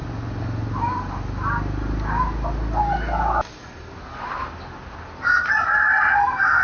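A rooster crowing once, about two seconds long, starting about five seconds in. Before it there are faint short bird chirps over a low hum that cuts off abruptly near the middle.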